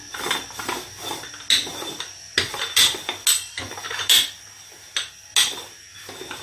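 Metal rolling pin rolling soft shortcrust pastry on a wooden pastry board: irregular sharp knocks and clacks as the pin is pushed back and forth, each with a brief metallic ring.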